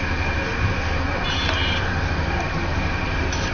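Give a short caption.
Steady background noise of a street-food griddle kitchen: a constant low hum and hiss with a thin, steady high whine, broken by a few light clicks.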